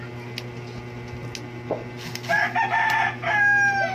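A rooster crowing once, starting about halfway through: a multi-note crow ending in a long, slightly falling final note. A few faint clicks come before it.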